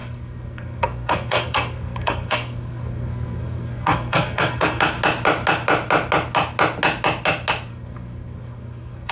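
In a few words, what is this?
chisel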